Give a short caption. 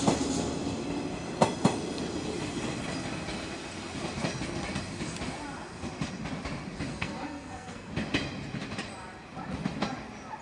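JR West 103 series electric train accelerating away from a station: its traction motors whine, rising in pitch as it gathers speed, while the wheels clack over rail joints.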